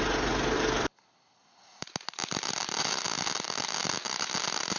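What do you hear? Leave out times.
A fountain firework set in a laptop spraying sparks: a loud, continuous hiss packed with fast crackles.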